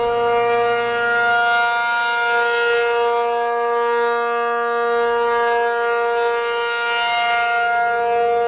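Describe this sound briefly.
American Signal T-135AC rotating outdoor warning siren sounding a steady, unwavering Full Alert tone.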